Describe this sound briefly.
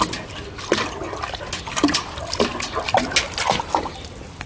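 A dog splashing and lapping with its muzzle in a tub of water while fishing out a rubber Kong toy.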